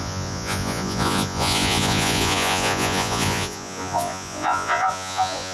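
Wood fire crackling in a small box stove, then a few light metallic clinks from a metal mug being handled, the last one the loudest.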